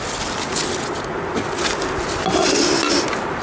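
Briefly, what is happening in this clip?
Small hand rake scratching and raking through moist worm compost and shredded newspaper in a plastic worm bin.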